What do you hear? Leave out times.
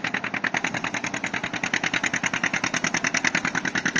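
John Deere A's two-cylinder engine popping with a steady beat under heavy load as the tractor pulls a weight-transfer sled, growing louder as it approaches.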